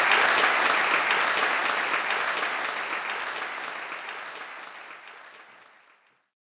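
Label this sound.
audience applause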